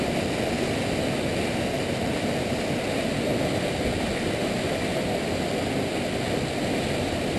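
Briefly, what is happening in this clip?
Steady rushing of a nearby waterfall, a constant even noise with no breaks.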